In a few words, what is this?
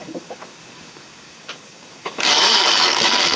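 winch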